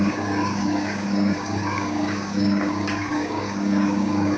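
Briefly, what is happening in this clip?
Kitchen stand mixer's electric motor running with the dough hook kneading stiff bread dough: a steady motor hum that wavers in loudness as the dough is worked.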